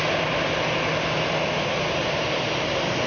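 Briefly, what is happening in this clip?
Airbus A319's twin jet engines running at taxi power as the airliner taxis and turns past close by.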